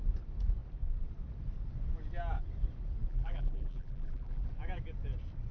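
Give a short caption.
Wind buffeting the microphone on an open boat, a loud, steady low rumble.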